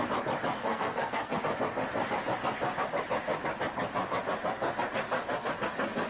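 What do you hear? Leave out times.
Two steam locomotives, a War Department 2-10-0 and an LMS Black 5 4-6-0, working hard up a steep 1 in 49 gradient. Their chimney exhausts give a rapid, regular beat.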